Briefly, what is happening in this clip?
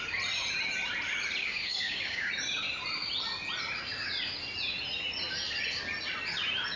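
White-rumped shamas singing: a dense, unbroken stream of varied whistles and chirps, with several birds overlapping.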